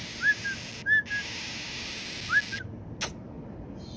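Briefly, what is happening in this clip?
Newborn cockatiel chick giving a few short, rising peeps while being hand-fed through a feeding tube. Two sharp clicks, the loudest sounds, fall among the peeps, and there are two spells of soft hiss.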